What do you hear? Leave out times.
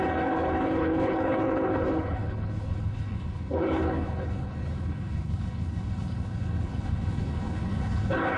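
Diesel locomotive's air horn sounding four blasts (long, short, long, long) over the steady low rumble of a passing train, which grows louder after the last blast.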